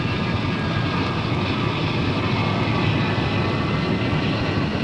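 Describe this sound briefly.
Steady aircraft engine noise: a low, even rumble with faint higher tones running over it.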